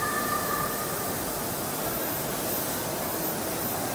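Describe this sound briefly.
Steady machinery noise, an even mechanical rush with no breaks.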